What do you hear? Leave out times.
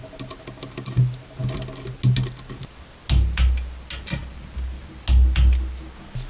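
Light scattered metal clicks and ticks of a hand ratchet wrench and small parts being handled while an ABS sensor bracket is bolted onto an aluminium steering knuckle.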